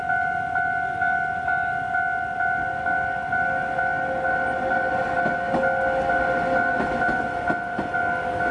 Warning sound, Level crossing, Train traveling through, Sony Hi-MD MZ-RH1, Rode NT4
高雄市 (Kaohsiung City), 中華民國, February 2012